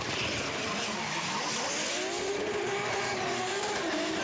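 Nissan 180SX drift car sliding sideways, its engine revving up and down through the drift over the steady skid of spinning, smoking rear tyres.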